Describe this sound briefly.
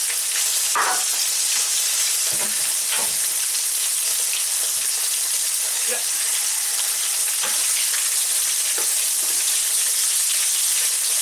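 Chicken strips coated in potato starch deep-frying in hot oil in a frying pan: a steady, dense sizzle with scattered pops and crackles.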